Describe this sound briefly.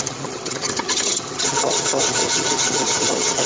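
Metal scraper rasping softened paint off a cast-iron machine base in quick repeated strokes.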